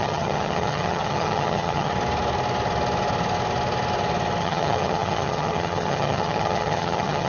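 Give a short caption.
Film projector running: a steady, fast mechanical whirr from its motor and film-advance mechanism, unchanging throughout.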